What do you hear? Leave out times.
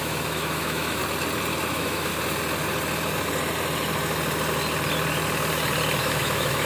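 Deutz-Fahr Agrolux 50 tractor's diesel engine running steadily as it works a rear tiller through flooded paddy mud. It grows gradually louder as the tractor comes closer.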